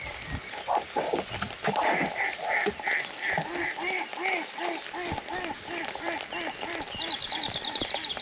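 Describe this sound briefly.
Ducks quacking in long runs of rapid calls, over a faint patter of rain on the pond, with a few sharp knocks.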